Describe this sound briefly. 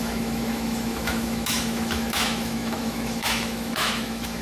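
Plastic clips of an HP laptop's keyboard deck snapping into the base as the deck is pressed down along its edges: about a dozen sharp, separate clicks.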